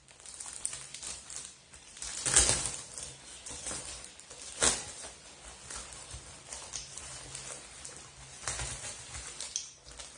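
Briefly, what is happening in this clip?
Plastic shrink-wrap and paper packaging crinkling and tearing as a utility-knife blade cuts open a wrapped bundle of matchbox packs, with irregular crackles and a few sharp louder rips.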